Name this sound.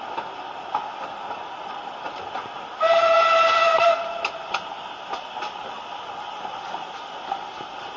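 steam whistle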